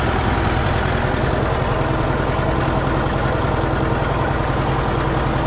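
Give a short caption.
Farm tractor engine running steadily.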